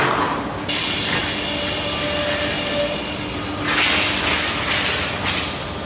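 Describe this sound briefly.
Welded pipe roll forming mill running: a steady machine hum with a constant tone underneath.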